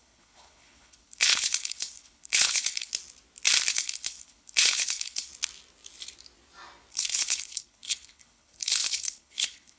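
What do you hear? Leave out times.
A dried white clay shell being squeezed and cracked apart by hand: two small clicks.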